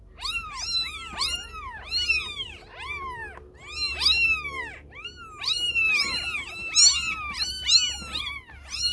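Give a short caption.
A litter of newborn kittens mewing without pause, many short high-pitched cries from several kittens at once, overlapping.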